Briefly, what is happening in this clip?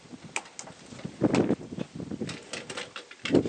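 Irregular clicks and knocks of a big-bore PCP air rifle being handled in a bench rest.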